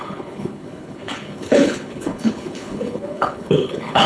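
A few short throaty vocal sounds and breaths from a person, separate and brief, the loudest a little under halfway through.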